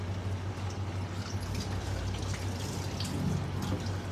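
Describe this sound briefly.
Sago (sabudana) vadas deep-frying in a kadai of hot fat, a steady bubbling sizzle, with a low steady hum underneath and a few faint clicks.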